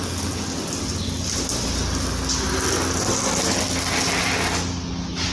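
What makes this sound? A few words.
hose spray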